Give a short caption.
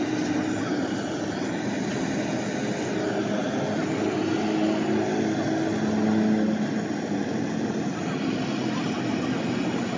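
A blowtorch flame burning steadily as it heats the seam between a radiator's top tank and core for soldering.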